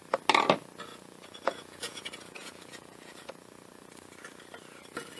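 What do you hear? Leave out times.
Scattered light clicks and knocks of hands working at the pull cord's knot in a lawn mower's plastic recoil starter pulley.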